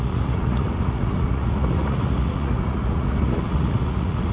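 Yamaha Avantiz scooter cruising along, heard as a steady low wind rumble on the microphone over engine and road noise.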